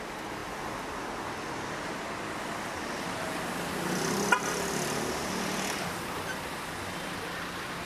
Fullmoon Nachtspaziergang Part X
Fullmoon on Istanbul, descending towards Osmanbey